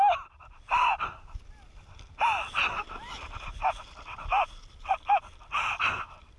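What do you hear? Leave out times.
High-pitched laughter, squeals and gasps in short repeated bursts, from people tumbling off sleds in the snow.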